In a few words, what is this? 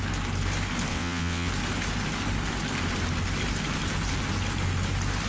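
rain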